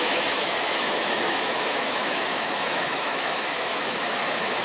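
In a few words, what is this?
wind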